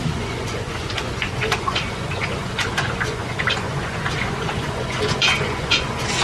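Close-up eating sounds: irregular small wet clicks and smacks of chewing, with a couple of louder ones near the end, over a faint steady low hum.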